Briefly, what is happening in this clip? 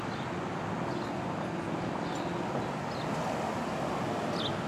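Steady city street traffic noise.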